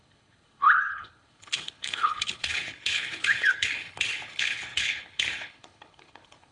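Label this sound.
parrot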